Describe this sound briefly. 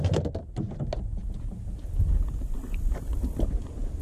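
Wind rumbling on the microphone.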